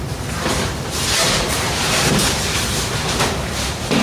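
Fabric of a pop-up privacy tent rustling and swishing as the tent is turned and tilted by hand, with a louder swish about one and a half seconds in and a sharper one near the end.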